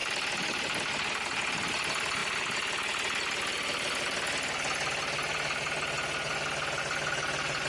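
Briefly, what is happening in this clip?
Tractor's diesel engine idling steadily.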